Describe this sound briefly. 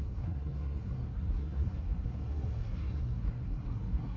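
Car driving on a road.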